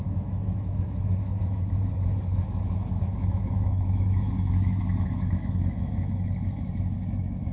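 An engine idling steadily with a low, even hum.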